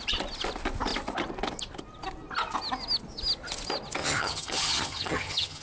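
Chickens clucking as they crowd around a feed bowl, with short high chirps and many quick sharp taps.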